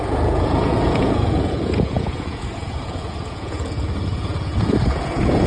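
Wind buffeting the microphone: an uneven, gusty low rumble that swells and dips, loudest near the start and again near the end.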